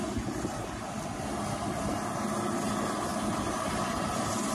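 Crawler crane's diesel engine running steadily as the crane hoists a tilt-up concrete wall panel upright.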